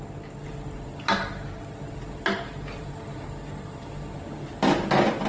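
Metal slotted spatula knocking against an aluminium wok while chicken braising in spiced liquid is turned: four clanks, the last two close together near the end.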